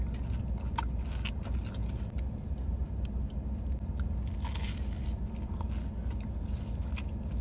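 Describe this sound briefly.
A person chewing and biting into tacos close to the microphone, with wet mouth sounds from broth-soaked bites and scattered sharp crunches.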